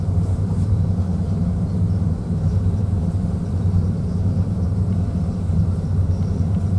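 Steady low hum and rumble of the car ferry Akashia's engines while under way at sea.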